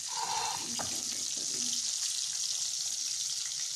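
Spice-coated fish pieces deep-frying in hot oil in a kadai, with a steady high sizzle. A sharp click about a second in.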